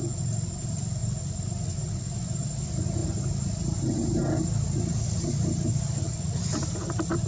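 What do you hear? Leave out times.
Steady outdoor background rumble with a continuous thin high-pitched tone over it, and a few faint snaps or rustles now and then.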